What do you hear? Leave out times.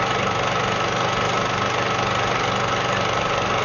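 A steady, unchanging mechanical drone with a constant hiss, even in level throughout, with no blasts or gunfire in it.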